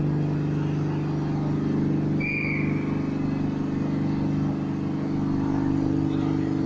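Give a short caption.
Air-cooled reciprocating compressor driven by an electric motor, running just after start-up.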